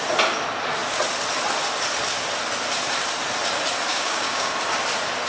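Steady, even rushing noise of a factory workshop, with a few faint knocks while a multi-groove aluminium pulley is lifted onto its shaft.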